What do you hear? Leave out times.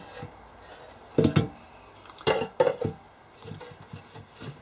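Knocks and clunks as the decade resistance box's front panel and switch assembly is handled and fitted back toward its metal case: a couple of light knocks.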